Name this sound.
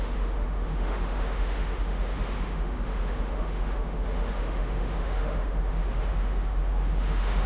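cruise ship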